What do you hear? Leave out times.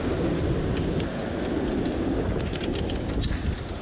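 Steady rush of surf and wind buffeting the microphone.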